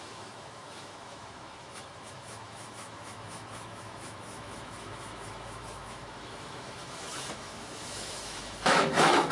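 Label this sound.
hand saw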